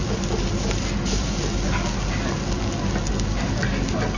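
Thin slice of Wagyu beef sizzling on a wire-mesh grill over a charcoal fire, with small crackles and pops of fat. A steady low hum runs underneath.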